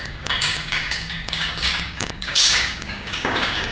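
Light metal clinks and clicks from a carabiner and ankle-strap hardware as a resistance band is hooked up and pulled, a few separate ticks over several seconds. There is a short rustle about two and a half seconds in.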